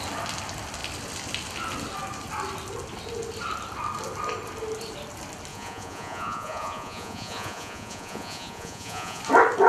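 Water from a garden hose spraying onto corrugated kennel roofs and wet paving, a steady rain-like patter. Near the end a dog barks loudly three times in quick succession.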